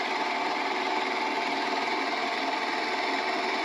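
A small motor running with a steady, even hum.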